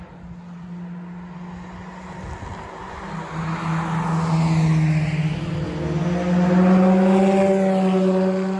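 Ferrari FXX K's naturally aspirated V12 at high revs, approaching and growing steadily louder, then dropping in pitch as the car passes close by near the end.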